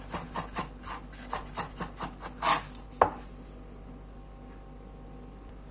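Chef's knife dicing boiled potato on a wooden cutting board, with quick rhythmic chops at about four a second. About three seconds in there is a single sharp knock as the knife is laid down on the board.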